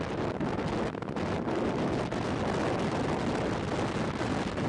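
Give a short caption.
Steady wind rush buffeting the microphone of a BMW R1100RT motorcycle travelling along a road, with the bike's running noise mixed in.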